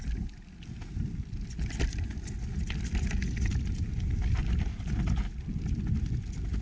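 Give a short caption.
Wind rumbling on a chest-mounted action camera's microphone while an electric mountain bike rides a rough trail. Frequent sharp knocks and rattles come from the tyres and bike going over stones and bumps.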